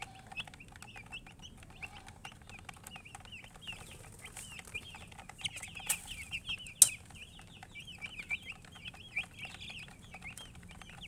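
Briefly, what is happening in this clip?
A flock of baby chicks peeping continuously, many short high cheeps overlapping, with a few sharp clicks.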